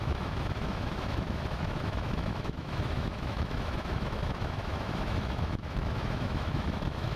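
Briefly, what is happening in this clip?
Steady wind rush and buffeting on a hood-mounted camera's microphone while the car cruises at a constant speed, with engine and road noise underneath. The level stays even, with no revving.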